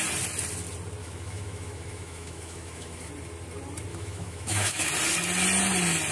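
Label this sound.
mixer grinder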